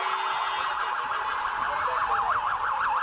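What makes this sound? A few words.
siren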